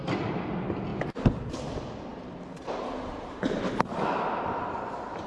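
Cricket balls knocking against bat, matting and netting in an indoor net hall: one sharp knock about a second in and two more close together near three and a half seconds in, over the echoing hum of the hall.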